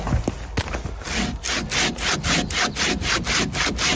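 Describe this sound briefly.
Corona 18-inch RazorTOOTH pruning saw cutting through an 8-inch log of green bull pine (ponderosa pine).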